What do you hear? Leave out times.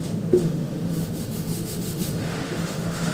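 Marker writing on a whiteboard: faint scratchy strokes and a few light taps of the tip, over a low steady hum.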